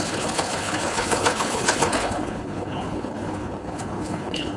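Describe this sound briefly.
CowBoy 6900 compound-feed, cylinder-bed binding sewing machine stitching binding tape onto leather, running steadily.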